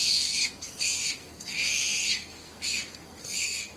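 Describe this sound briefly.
Birds calling in the trees: a run of short, high calls.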